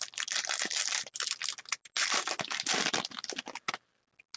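Crinkling and tearing of a hockey card pack's plastic wrapper as it is ripped open and the cards pulled out, a dense run of crackles that stops about four seconds in.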